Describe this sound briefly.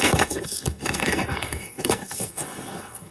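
Plastic DVD case and its paper insert being handled: a string of sharp clicks and knocks.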